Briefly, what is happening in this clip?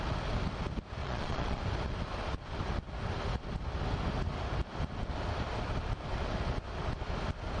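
Turbocharged car engine accelerating hard through the gears.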